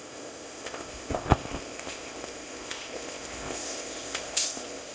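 Hot pot broth bubbling at a rolling boil in a two-compartment stainless steel pot, a steady crackly hiss with small pops. A single sharp tap comes about one and a half seconds in.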